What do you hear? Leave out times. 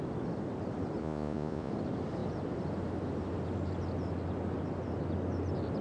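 Pacific surf breaking along a wide sand beach.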